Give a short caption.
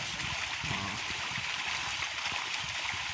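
A school of milkfish thrashing at the surface of a fishpond, a steady splashing rush of water.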